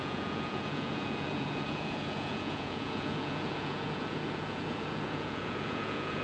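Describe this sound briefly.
Tractor-driven threshing machine running steadily as sheaves are fed in: the continuous drone of the tractor engine and thresher, with a faint high whine that wavers slightly.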